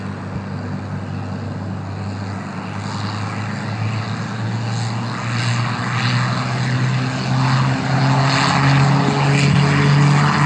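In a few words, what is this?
aircraft engine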